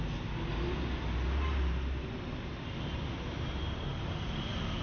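Road traffic passing close by, with a vehicle's low rumble loudest in the first two seconds, then a steady traffic hum.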